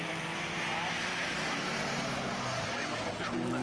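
Several folkrace cars' engines running hard around the track, heard from across the course, their engine notes rising near the end as the cars come up the straight.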